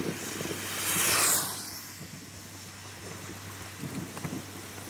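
Heavy rain falling steadily, with a Nissan pickup driving past on the flooded road: its tyres hiss through the water, swelling about a second in and fading away.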